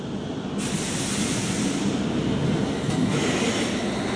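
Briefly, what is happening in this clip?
London Underground trains at a subway platform. A Central line train accelerates away with its traction-motor whine rising in pitch over rail and wheel noise.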